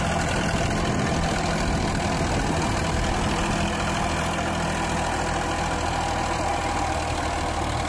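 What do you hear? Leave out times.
Sonalika tractor's diesel engine running steadily.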